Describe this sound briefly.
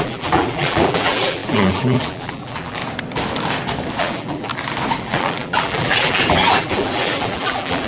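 Light-contact kung fu sparring between two fighters on padded mats: feet shuffling and scuffing, sharp breaths pushed out with the strikes, and light hits.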